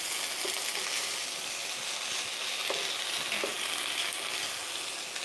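Sliced onions and bell peppers sizzling softly as they sweat in a nonstick pot, stirred with a spoon, with a few light taps of the spoon against the pan.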